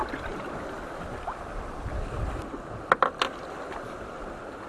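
Wind on the microphone and water lapping around a small boat, with a few sharp clicks about three seconds in.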